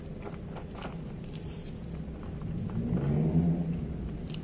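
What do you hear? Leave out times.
Kitten crunching dry cat kibble from a bowl: a quick, irregular scatter of small crunches.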